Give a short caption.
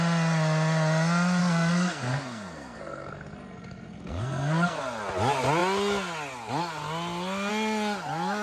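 Stihl MS 462 C two-stroke chainsaw revving up and down repeatedly.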